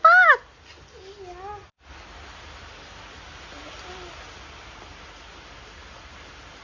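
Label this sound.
background noise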